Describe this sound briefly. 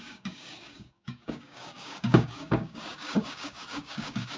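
Steel wool pad scrubbing a greasy black metal oven tray: scratchy back-and-forth rasping that stops briefly a few times.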